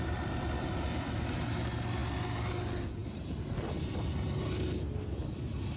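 Freight train's diesel locomotives running as they pass beneath, a steady low engine rumble with broad noise over it.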